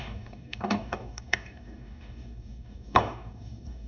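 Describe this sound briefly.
Scattered sharp metal clicks and light knocks of a hand tool and a circlip being worked at the wrist pin of a chainsaw piston. There are about six of them, irregularly spaced.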